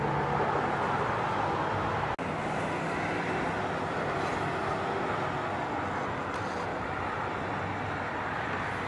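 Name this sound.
road traffic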